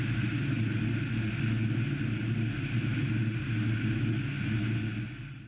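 Single-engine light aircraft in flight: a steady piston engine and propeller running with loud rushing airflow. It cuts off suddenly near the end.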